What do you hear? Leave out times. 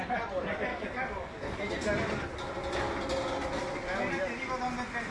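Indistinct chatter of several overlapping voices, with no one voice standing out, over a steady low rumble.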